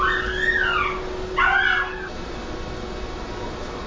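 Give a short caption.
Small dog, a Shih Tzu, whining in short, high whines that rise and fall in pitch.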